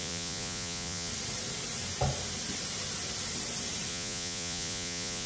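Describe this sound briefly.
A steady hiss with a few light knocks scattered through it.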